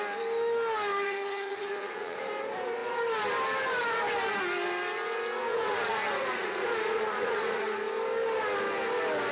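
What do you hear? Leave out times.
A pack of racing motorcycles accelerating past on a circuit straight, several engines revving at once.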